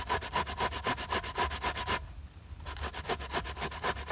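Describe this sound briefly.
Ripe tomatoes being grated on a stainless-steel box grater.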